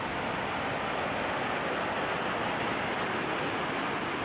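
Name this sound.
noise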